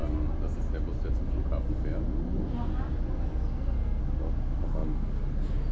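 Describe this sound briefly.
Old city bus heard from inside its cabin: a loud, steady low engine rumble with road and traffic noise coming through the open windows, and indistinct voices over it.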